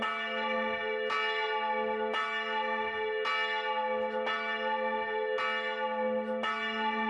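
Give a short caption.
Two swinging bronze church bells, of about 450 kg and 380 kg, ringing together at full swing, heard close up in the belfry.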